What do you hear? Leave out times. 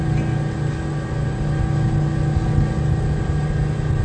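Steady low hum of a ship's machinery on deck, unchanging, with several fixed tones over a deep drone.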